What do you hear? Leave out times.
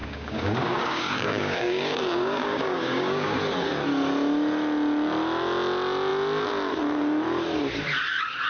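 Supercharged 6.2-litre HEMI V8 of a 2023 Dodge Charger Hellcat widebody held at high revs while the rear tyres spin and squeal through donuts, the engine note rising and falling as the car circles.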